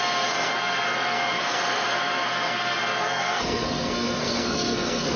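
Bench grinder running steadily while a small diesel injector nozzle part is held against its spinning wheel to buff off one last spot.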